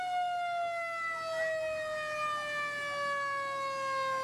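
US fire engine's mechanical siren winding down after being run up: one loud, steady wail sliding slowly lower in pitch as it coasts to a stop.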